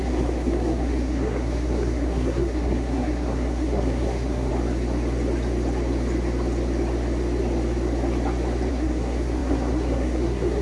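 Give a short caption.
Steady, unchanging electrical hum with a low drone and an even rushing layer above it, typical of running aquarium equipment such as a filter or air pump.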